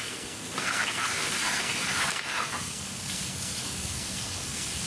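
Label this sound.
frying pan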